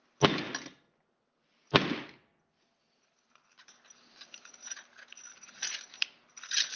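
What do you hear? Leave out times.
Greasy metal parts of a linear actuator's gear housing knocked against a wooden workbench.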